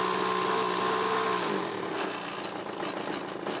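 Small methanol-fuelled glow engine of a model airplane running with a steady buzzing note, then dying away with a falling pitch about two seconds in: the engine stalls.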